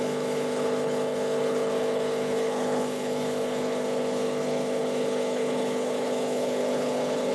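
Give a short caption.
Rancilio Silvia espresso machine's vibratory pump running steadily, a loud even buzz, while pulling a double espresso shot. The shot is running very slowly, with the pump pushing water through coffee ground too fine.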